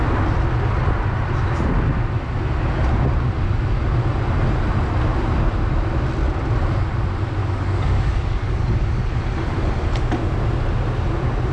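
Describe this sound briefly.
Steady street and traffic noise with a heavy low rumble of wind on the microphone, heard from a moving bicycle.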